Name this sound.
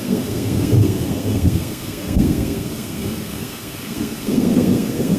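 thunder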